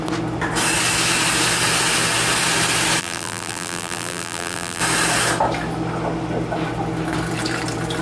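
Kitchen tap running steadily for about five seconds, filling a glass with water to top up the bean pot, then shut off abruptly.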